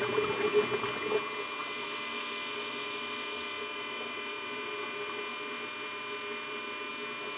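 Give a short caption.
Steady electrical hum from a video camera sealed in an underwater housing, made of many even tones.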